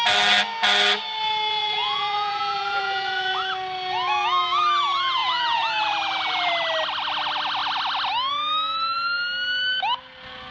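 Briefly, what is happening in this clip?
Fire engine sirens sounding as several trucks pass, overlapping.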